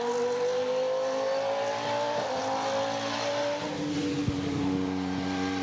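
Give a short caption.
High-revving Formula 1 engine accelerating on track, its pitch climbing in steps with each upshift.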